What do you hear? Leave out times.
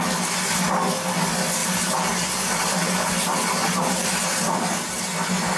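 Dried coffee beans poured from a plastic bucket into the hopper of a coffee huller.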